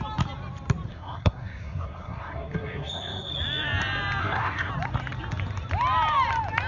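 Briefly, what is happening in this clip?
Volleyball rally: several sharp smacks of hands striking the ball, with players shouting and calling throughout.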